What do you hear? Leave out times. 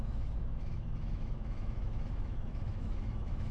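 A route bus heard from inside the cabin while under way: a steady engine hum with road rumble.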